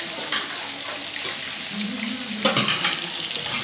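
Fish deep-frying in hot oil in an iron kadhai, a steady sizzling hiss, with a single sharp knock about two and a half seconds in.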